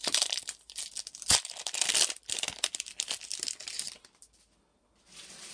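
A foil booster-pack wrapper being torn open and crinkled in the hands for about four seconds, with one sharp loud crackle about a second in.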